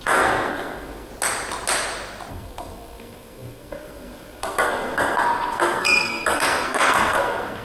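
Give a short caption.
Table tennis ball being struck by rackets and bouncing on the table.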